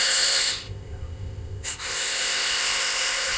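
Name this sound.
toy motor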